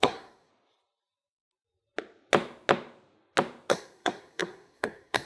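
A ceramic bowl knocks once as it is set down on a cloth-covered wooden board, then a metal spoon taps nine times, about three a second, on a hardened chocolate shell, cracking it open.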